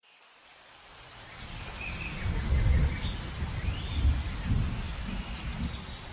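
Rain-and-thunderstorm ambience: steady rain hiss with low rolls of thunder, fading in at the start, swelling to its loudest around the middle, then easing off.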